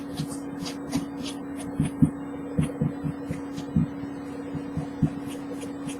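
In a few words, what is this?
pen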